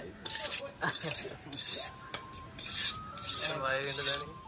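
Open-air fish market: metal clinking and scraping, with people's voices in the background and one voice rising louder about four seconds in.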